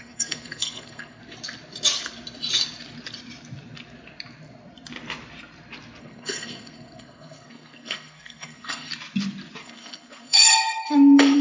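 Metal fork and spoon clicking and scraping against a ceramic plate as spaghetti is twirled and eaten, with a louder ringing clink about ten seconds in.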